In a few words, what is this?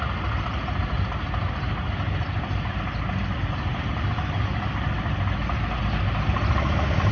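diesel locomotive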